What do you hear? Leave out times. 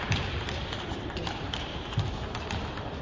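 Scattered, irregular taps of a table tennis ball on bats and table.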